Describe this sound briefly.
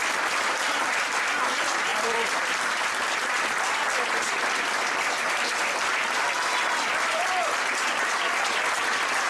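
Audience applauding steadily, with occasional voices calling out over the clapping.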